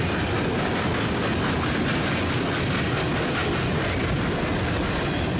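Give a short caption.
Freight train of tank cars rolling past: a steady rumble of steel wheels on rail with a clickety-clack over the rail joints.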